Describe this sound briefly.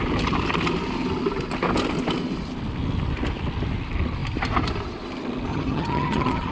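Mountain bike riding fast down a dirt forest trail: a steady rumble of wind on the microphone and tyres on dirt, broken by frequent sharp knocks and rattles from the bike over roots and stones.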